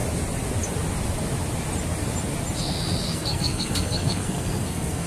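Steady rushing of a small mountain stream. About two and a half seconds in, a small bird gives a short high buzz followed by a quick run of about six high notes.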